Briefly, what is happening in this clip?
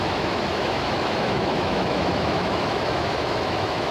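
Shallow river rushing over a rocky riffle: a steady, unbroken rush of running water.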